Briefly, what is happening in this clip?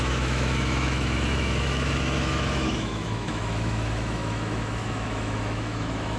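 Farm tractor's diesel engine running hard while pulling a heavily overloaded sugarcane trolley, a steady low engine note.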